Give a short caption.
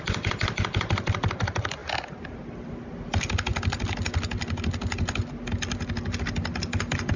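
Membrane keyboard keys being pressed in rapid bursts of clicks with short pauses between them.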